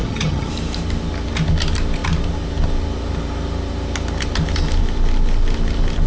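Typing on a computer keyboard: irregular key clicks, coming in quick runs with short pauses, over a low steady hum.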